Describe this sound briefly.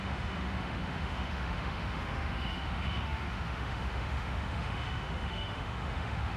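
Steady rumble of heavy trucks and traffic at a highway roadworks site.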